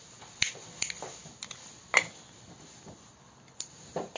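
Small hard plastic parts of a wind-up toy train clicking and tapping as they are handled and pressed together: about eight sharp clicks at uneven intervals, the loudest about two seconds in.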